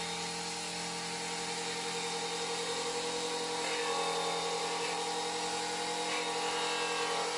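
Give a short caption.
Angle grinder with a purple abrasive strip disc running with a steady whine, stripping paint and rust off a car's steel wheel arch.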